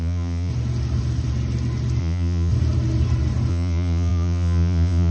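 A steady low mechanical rumble, with a faint sizzle from a French-toast-battered sandwich frying in butter on a flat-top griddle.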